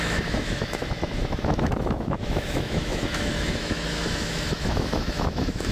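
Strong wind buffeting the microphone and waves splashing against the hull of a sailboat pounding into a head sea, with a low engine drone underneath.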